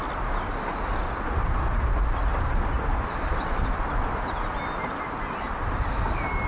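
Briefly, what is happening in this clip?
Birds calling and chirping.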